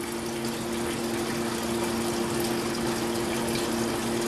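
Gasoline-thinned oil draining in a steady stream from a riding mower's engine into a container, a sign that fuel has flooded the crankcase. A steady low hum runs underneath.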